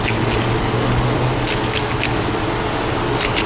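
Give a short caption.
A fox squirrel cracking and chewing sunflower seed shells close to the microphone.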